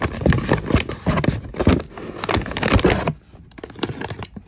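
Plastic dog-treat pouches and paper packaging crinkling and rustling as they are handled in a cardboard box: dense, irregular crackles for about three seconds, then much quieter.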